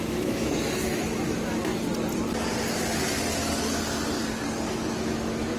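Steady street traffic noise: vehicles running on the road, with a constant low hum under it.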